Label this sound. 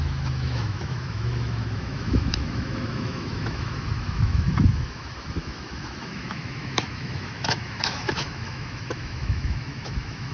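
vehicle engine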